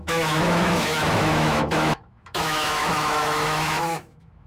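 Pneumatic reciprocating air saw cutting through the rust-thinned sheet-steel floor pan of a 1972 Chevelle, a steady pitched drone. It runs in two spells of about a second and a half with a short pause between, and stops just after four seconds.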